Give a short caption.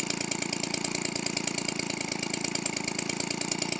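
Weedeater Featherlite 17cc two-stroke trimmer engine, converted for radio-control aircraft, idling steadily on a test stand.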